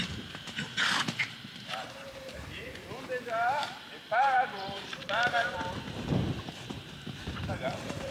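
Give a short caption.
A grey horse's hooves trotting on a sand arena under a rider, a steady run of soft footfalls.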